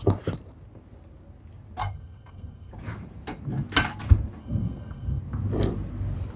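Several sharp clicks and light knocks of hands handling an opened LCD monitor's metal chassis and plugging in its power cable, the loudest around three and a half seconds in.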